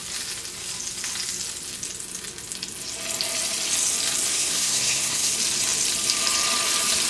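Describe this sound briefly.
Hot oil sizzling in a frying pan as small masala-stuffed brinjals are set into it one by one.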